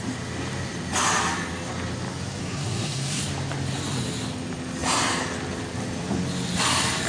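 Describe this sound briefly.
NZR Ab-class steam locomotive No. 778 moving off slowly.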